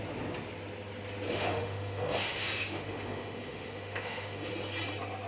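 Electric meat slicer running with a steady hum while its spinning blade cuts half-frozen beef, each pass of the carriage making a short hissing cut, several times at irregular intervals.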